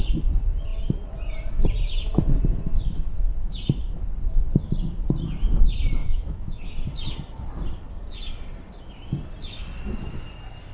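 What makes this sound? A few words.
bird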